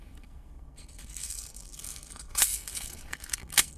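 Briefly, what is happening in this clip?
Silver Beretta M92FS airsoft BB pistol firing single shots.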